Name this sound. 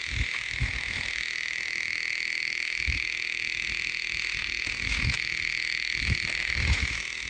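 frog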